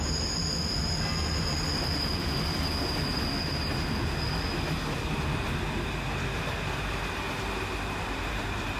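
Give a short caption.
Paris Métro train crossing the elevated steel viaduct overhead, a heavy steady rumble.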